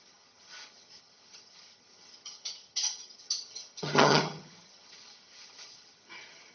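Household handling noises: scattered light clicks and rustles, with a louder clunk about three and a half seconds in.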